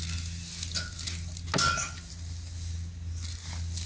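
A single sharp metallic click with a brief ringing tone a little under two seconds in, over a steady low hum: a hand knocking against the wire-mesh garden fence.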